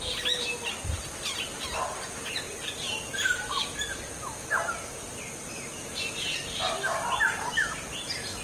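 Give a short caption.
Several birds calling: scattered short chirps and a few falling whistles, some in quick runs, over a steady high-pitched hiss.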